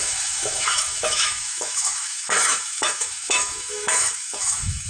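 Ginger paste scraped from a steel mixer-grinder jar into hot oil and chili powder, sizzling, while a spoon clinks and scrapes against the steel jar again and again.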